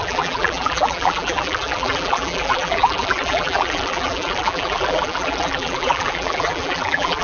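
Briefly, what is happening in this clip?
Water trickling and splashing steadily, like a small stream.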